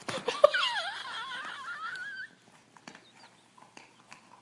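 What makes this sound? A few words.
dog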